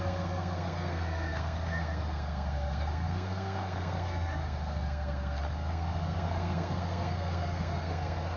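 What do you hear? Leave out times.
Crawler bulldozer's diesel engine running steadily under load while the dozer pushes into trees, with a wavering whine over the low engine drone.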